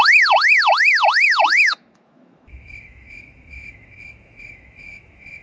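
Handheld two-way radio sounding a loud warbling call tone, sweeping up and down about three times a second for under two seconds. It is followed by a fainter high tone pulsing about twice a second.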